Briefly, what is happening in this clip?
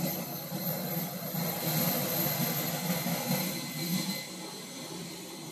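Jet aircraft noise on an airport apron.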